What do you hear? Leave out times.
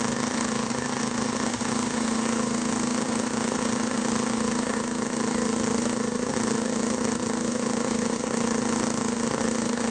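Cison L4-175 inline four-cylinder four-stroke model engine, converted to run on nitro glow fuel through a Traxxas 4033 carburetor, running steadily at one constant speed.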